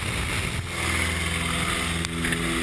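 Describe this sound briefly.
Jump plane's engine and propeller droning steadily, mixed with wind rush through the open cabin door.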